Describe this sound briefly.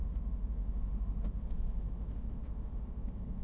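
Scania truck's engine and tyre noise heard inside the cab while driving at speed, a steady low drone.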